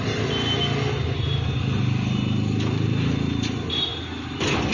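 A motor vehicle engine rumbling close by, swelling about halfway through and then easing off, with a few sharp metal taps of a steel spatula on the iron griddle near the end.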